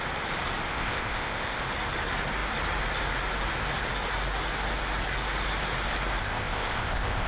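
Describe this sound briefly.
Steady hiss of falling rain with a small wood-and-charcoal fire burning in an open grill, a few sharp crackles standing out.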